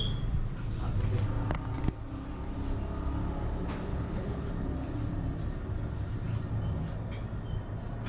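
Steady low rumble of road traffic, with a few light clicks about two and four seconds in.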